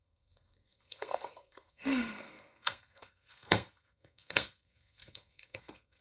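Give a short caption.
Card-and-plastic blister pack of small batteries being torn open by hand: crinkling plastic and tearing card, broken by several sharp snapping clicks.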